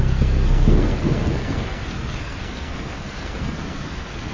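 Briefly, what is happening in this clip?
Steady rain hiss.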